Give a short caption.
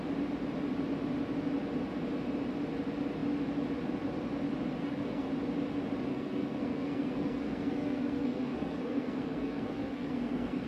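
Powered-up Miyano BNE-34S2 CNC lathe idling: a steady machine hum with a strong low drone.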